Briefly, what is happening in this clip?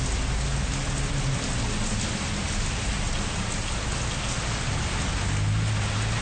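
Steady rain falling on wet pavement.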